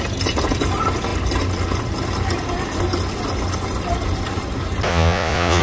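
Windshield washer fluid pouring faintly from a plastic bottle into a car's washer-reservoir filler neck; it stops about four and a half seconds in and the background changes.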